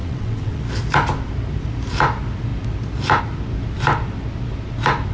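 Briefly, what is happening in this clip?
Kitchen knife slicing ginger on a wooden cutting board.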